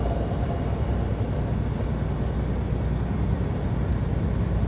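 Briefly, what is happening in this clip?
Steady engine and road noise inside a vehicle's cabin while driving at highway speed, a constant low rumble.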